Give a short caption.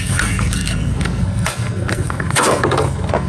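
Stiff clear plastic blister packaging being pulled and peeled off its cardboard backing: irregular crackling and crinkling.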